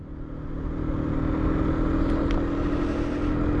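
Aprilia RS 125's single-cylinder four-stroke engine running at a steady road speed, a steady drone with wind rushing on the microphone.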